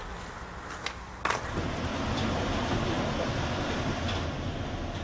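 Skateboard wheels rolling on pavement with two sharp clacks about one and a half seconds in, then the steady low rumble of a metro train running.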